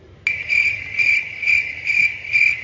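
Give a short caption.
Cricket chirping.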